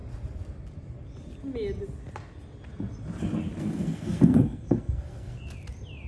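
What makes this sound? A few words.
air noise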